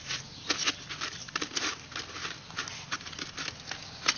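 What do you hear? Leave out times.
Lemongrass stalks being laid and pressed by hand onto a bed of coarse salt in an aluminium pot: irregular rustling and gritty crackling with a few sharp clicks.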